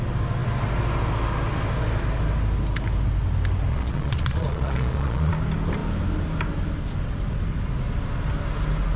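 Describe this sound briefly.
A motor vehicle engine running with a steady low hum, with a few sharp clicks.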